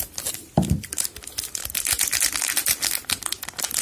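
Plastic wrapper of a 2020-21 O-Pee-Chee hockey card pack crinkling and tearing as it is opened by hand: a dense run of sharp crackles, busiest in the second half, with a soft bump about a second in.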